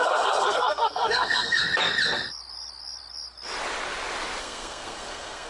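Rhythmic chirping of night insects while voices and laughter fade out. About three and a half seconds in, the chirping gives way to a steady, even hiss of outdoor ambience.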